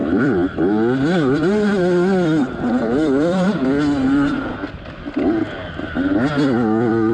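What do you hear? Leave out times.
Yamaha YZ85's two-stroke single-cylinder engine revving up and down continually as the dirt bike is ridden along a rough woods trail. The engine note drops briefly off the throttle a few times.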